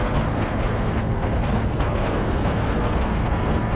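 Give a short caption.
Heavy wind buffeting on the microphone while riding a Honda PCX 125 scooter at speed, with the scooter's engine and road noise running steadily beneath it.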